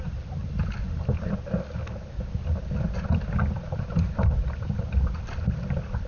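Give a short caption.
Sea kayak being paddled through choppy water: irregular splashes of the paddle and the waves slapping the bow, over a low rumble of wind on the microphone.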